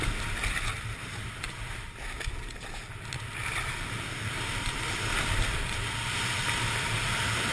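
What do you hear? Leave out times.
Wind buffeting a helmet-mounted camera's microphone as a telemark skier descends, with the steady hiss of skis sliding and turning through snow, rising and falling through the run.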